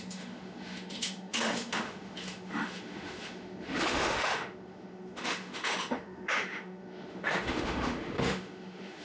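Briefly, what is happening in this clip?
Kitchen clatter: cabinet doors and drawers knocking open and shut, with plates and utensils clinking. A few sharp knocks.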